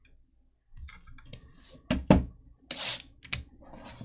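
A sealed cardboard trading-card hobby box being handled by hand: faint clicks, a sharp knock about two seconds in (the loudest sound), then a brief rustling scrape about three seconds in.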